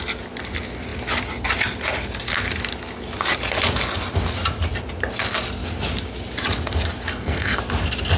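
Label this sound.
snack packaging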